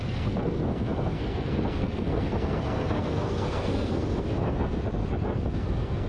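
Wind buffeting the microphone: a steady, loud, rumbling noise with no distinct events.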